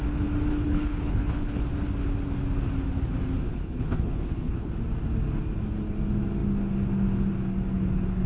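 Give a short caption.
Snowmobile engine running at a steady trail-cruising speed under the rumble of the track and wind.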